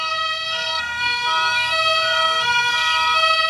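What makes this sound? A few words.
siren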